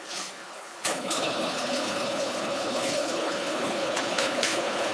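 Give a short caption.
A steel bowl clinks against a large steel wok of dough.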